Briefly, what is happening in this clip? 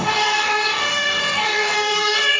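Fire engines passing on an emergency run, diesel engines running under road noise.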